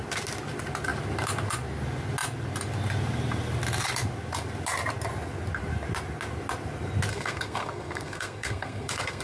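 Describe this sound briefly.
Plastic toy fruit and vegetable pieces clicking and clacking as they are picked up, set down and knocked together, with the occasional short rip of the Velcro that holds the cut toy halves together.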